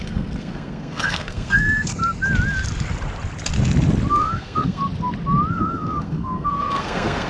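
A person whistling a wandering tune in short, wavering notes, in two phrases with a pause between. Underneath is a low wind rumble on the microphone and the scattered crunch of footsteps on gravel.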